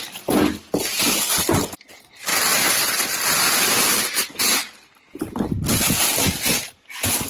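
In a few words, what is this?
plastic wrap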